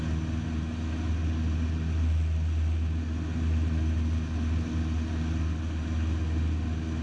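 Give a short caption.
A light single-engine aircraft's piston engine and propeller running steadily, heard from inside the cockpit in flight as an unbroken low drone.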